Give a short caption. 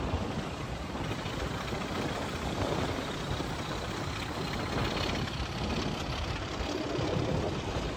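Two double-headed BR Sulzer Type 2 'Rat' diesel locomotives working hard as they pull a train away. They are heard from an open carriage window, with wind and wheel noise.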